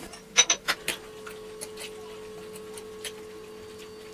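Metal utensil clinking and tapping against a ceramic bowl while stirring raw eggs into fried potato, onion and green pepper for a Spanish omelette: a few sharp clinks about half a second in, then fainter taps. A steady faint hum runs underneath.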